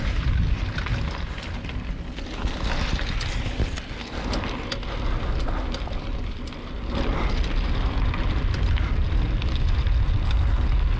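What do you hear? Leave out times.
Wind buffeting a small camera microphone.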